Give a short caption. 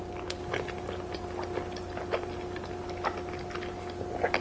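Close-miked mouth sounds of a person eating creamy fettuccine alfredo: wet chewing, lip smacks and noodle slurps, scattered irregularly. A faint steady two-tone hum runs underneath.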